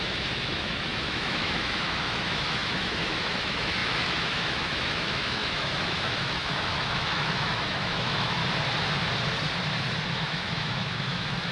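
Falcon 9 first stage's nine Merlin 1D engines firing during ascent: a steady roar that grows slightly louder about seven seconds in.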